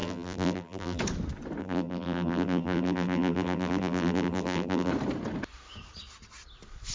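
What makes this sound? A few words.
toolbox trolley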